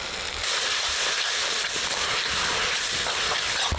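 Onion-tomato masala sizzling and frying in a black iron kadai over a wood fire, with fine crackling through the hiss. It grows louder about half a second in and drops away suddenly near the end.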